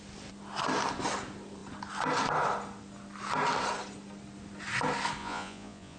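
Kitchen knife slicing a red sweet pepper on a wooden cutting board: four cuts about a second and a half apart, each a short scrape with a sharp tap as the blade meets the board.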